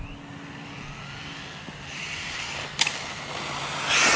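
Small electric RC drift truck driving: a faint rising motor whine, a sharp click about three seconds in, then a loud rushing noise near the end as it runs close by.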